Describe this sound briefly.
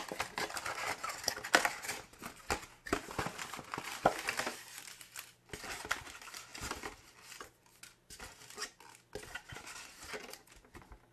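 A 2020 Panini Prizm football mega box and its foil card packs being opened by hand.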